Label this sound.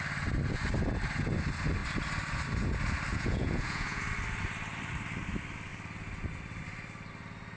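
vehicle engine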